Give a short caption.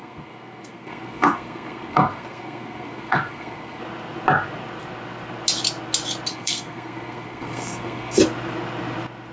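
Kitchen knife chopping on a wooden cutting board, dicing tofu and slicing Korean zucchini.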